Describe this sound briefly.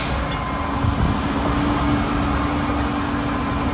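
Mack LR garbage truck running close by.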